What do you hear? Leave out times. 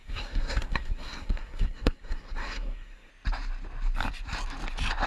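A mountain bike being ridden over hard-packed sand, heard from a camera mounted on the bike. Wind rumbles on the microphone throughout, with uneven scraping hiss and frequent sharp clicks and rattles from the bike.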